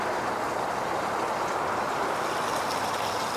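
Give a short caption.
Steady splashing of water falling from a table's waterfall spillway into a small rock-lined pond.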